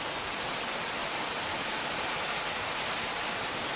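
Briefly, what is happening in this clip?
Steady rain hiss from a thunderstorm downpour, growing slowly louder.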